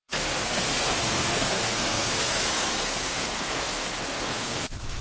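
Storm-force wind and blown spray hissing steadily across a ship's open deck. Near the end the sound turns uneven and gusty, with a low rumble and surges.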